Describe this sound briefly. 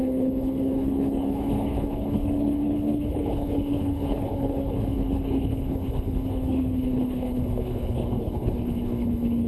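Honda S2000 four-cylinder VTEC engine through a Mugen exhaust, held at high revs on track, heard from inside the cabin.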